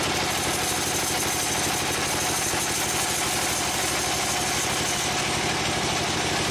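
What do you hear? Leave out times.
Vertical band sawmill running and sawing along a log on its carriage: a steady machine drone under a dense hiss.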